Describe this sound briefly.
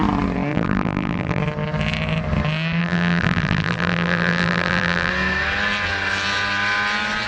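Snowmobile engine revving as the sled pulls away through deep snow.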